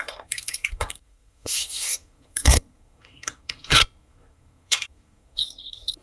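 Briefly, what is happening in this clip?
Toys and plastic packaging being handled by hand, with no speech.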